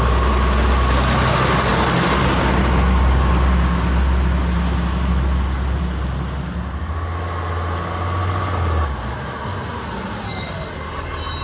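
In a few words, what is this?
garbage truck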